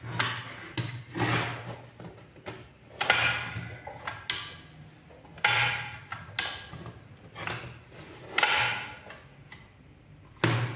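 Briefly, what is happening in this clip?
Giant hand-made steel locking pliers worked by hand on a steel table.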